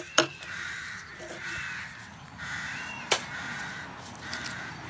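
Rooks cawing over and over, many harsh calls in quick succession. A few sharp knocks come near the start and one more about three seconds in.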